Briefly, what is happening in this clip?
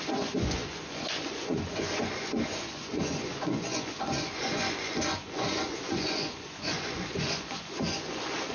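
A hand tap being turned in a tap wrench to cut a thread in steel: faint scraping with irregular small clicks and creaks as the tap cuts and is backed off to break the chips.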